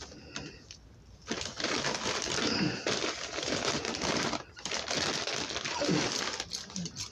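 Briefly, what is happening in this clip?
A bag crinkling and rustling in irregular bursts as items are rummaged out of it, with a couple of short pauses.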